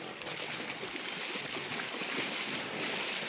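Water splashing and sloshing: a steady rushing hiss with scattered small crackles.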